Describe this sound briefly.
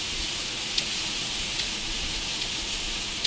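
Heavy rain on the windshield of a moving truck: a steady hiss with scattered sharp ticks of drops striking the glass, and a faint low hum underneath.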